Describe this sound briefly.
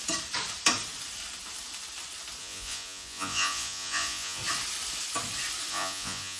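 Spinach sizzling in hot oil in a nonstick frying pan as it is stirred, with the utensil clicking and scraping against the pan now and then.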